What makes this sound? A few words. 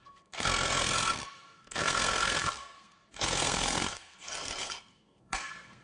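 impact wrench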